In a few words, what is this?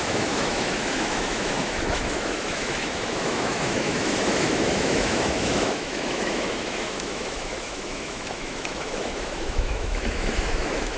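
ocean surf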